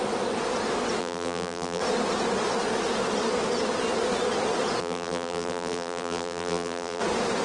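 Honeybees of a queenless starter colony buzzing steadily as the hive is opened, an even, unbroken hum.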